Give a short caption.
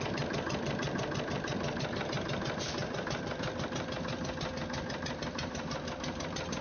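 Ruston & Hornsby VTO diesel engine of a generator set running steadily, its diesel knock beating fast and even.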